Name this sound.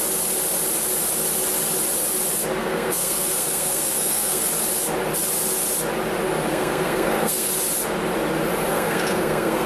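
spray gun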